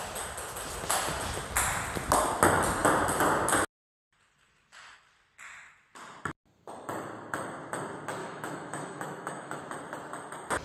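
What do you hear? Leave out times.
Table tennis ball and bat during backspin serves: the hollow plastic ball clicking off the bat and bouncing on the table in quick runs of sharp ticks. The runs come in several stretches, broken by sudden silences.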